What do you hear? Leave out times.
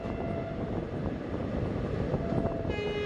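Electric locomotive horns sounding in long, repeated blasts over the steady running noise and wheel clatter of two express trains passing side by side on parallel tracks.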